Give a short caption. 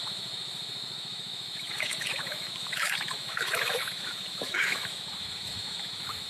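Water splashing and sloshing in short bursts, a handful of times, as someone moves through the water along a floating gill net, over a steady high-pitched whine.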